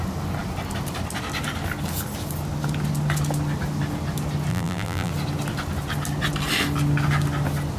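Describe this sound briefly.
Welsh Terrier panting steadily as it jumps at and tugs a hanging toy ball, with scattered light clicks and taps.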